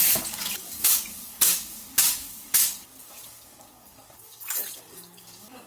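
Kitchen tap water rushing over noodles being rinsed in the sink, cut off about half a second in. Then come four sharp knocks about half a second apart, with water dripping and light handling noises.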